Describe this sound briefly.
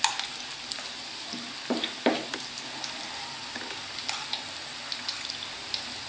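Batter fritters frying in hot fat in an aluminium pot over low heat: a steady sizzle with scattered sharp pops and clicks.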